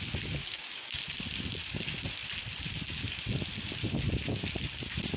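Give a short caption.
Steady rain falling on a wet paved street: a constant hiss with irregular low rumbles underneath.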